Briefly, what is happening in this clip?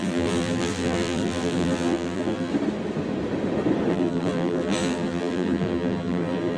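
Freight train's tank cars and boxcars rolling past: a steady rumble of steel wheels on rail, with irregular clicks and clanks as the wheels cross rail joints.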